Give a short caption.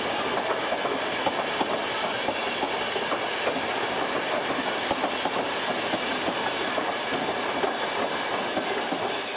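Passenger coaches of an arriving train rolling past close by, wheels clicking over rail joints as it slows into the station.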